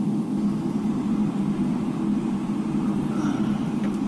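Boeing 777-300ER's GE90 jet engines and airframe heard from inside the passenger cabin as a steady low rumble while the airliner is on the ground.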